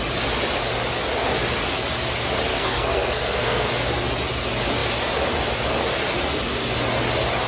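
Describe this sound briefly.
Water spraying hard from a hose wand onto an area rug, flooding it.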